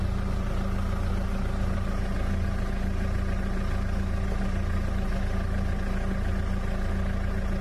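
Car engine idling steadily with the air conditioning switched on, a constant low hum that does not change.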